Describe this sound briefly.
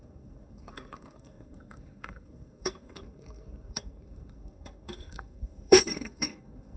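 Scattered clinks and taps of tea glasses and dishes on a metal tray over a low steady background.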